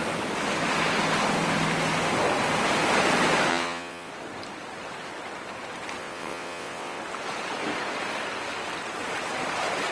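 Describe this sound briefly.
Surf breaking in a rough inlet with wind buffeting the microphone, over the faint steady hum of a boat engine.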